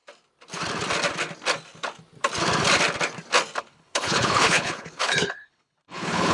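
Briggs & Stratton lawnmower engine being pull-started on its recoil starter. Three noisy bursts, each about a second and a half long, come as the cord is pulled. After a short pause the engine catches about six seconds in and runs steadily.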